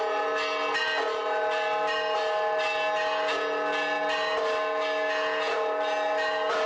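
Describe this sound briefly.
Church bells of the Church of the Holy Sepulchre ringing in a continuous peal, with many strikes overlapping over steady, lingering bell tones.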